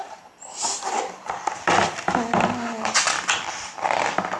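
Paper pages of a large picture book being handled and turned: rustling paper with sharp crackles, loudest about two seconds in. A short low hum-like tone sounds about halfway through.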